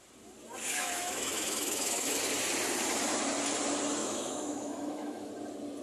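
A motorcycle passing close by, its small engine rattling loudly for a few seconds and then fading as it goes away.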